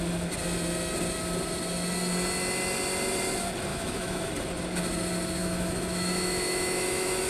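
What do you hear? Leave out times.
Motorcycle engine running under way.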